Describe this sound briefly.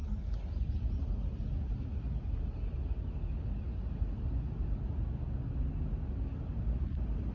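A Mercedes-Benz car being driven, heard from inside the cabin: a steady low rumble of road and engine noise.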